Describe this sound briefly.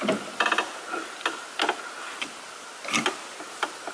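Clothes hangers clicking and ticking against each other and the closet rod as shirts are pushed aside one by one: faint, irregular sharp clicks.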